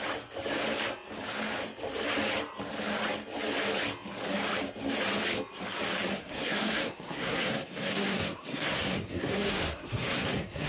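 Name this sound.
crosscut saw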